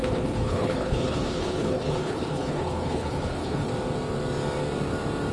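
Toyota Hilux pickup's engine pulling under load at steady revs as it climbs a steep sandy slope on tyre test, with tyre and body noise heard close up from the side of the vehicle.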